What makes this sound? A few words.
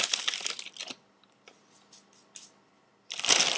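cereal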